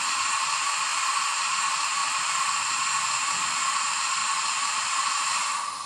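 Sound module of a Frateschi G12 model diesel locomotive playing its engine sound through a tiny speaker: a steady, thin hiss with no bass, which fades out about six seconds in.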